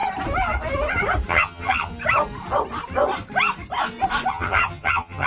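Dogs barking and yelping in a quick, unbroken run, about two or three high calls a second.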